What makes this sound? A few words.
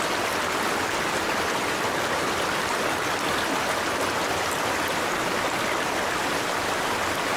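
waterfall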